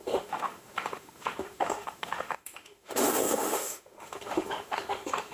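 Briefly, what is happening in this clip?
Close-miked eating of spicy tteokbokki: wet chewing and smacking.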